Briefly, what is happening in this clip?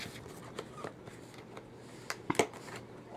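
Cardboard product box being handled and opened by hand.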